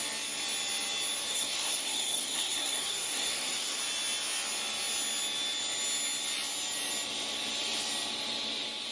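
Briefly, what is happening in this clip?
Electric saw ripping 12 mm multiplex plywood into 16 mm strips.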